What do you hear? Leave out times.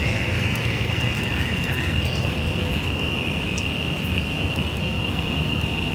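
Insects droning steadily at one high pitch.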